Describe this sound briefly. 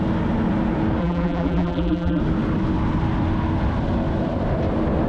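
Heavy vehicle's engine running steadily.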